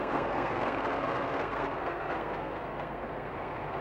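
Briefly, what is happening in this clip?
Steady rumbling vehicle noise.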